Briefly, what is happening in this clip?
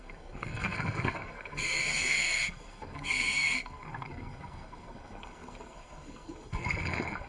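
Scuba diver breathing on a regulator underwater.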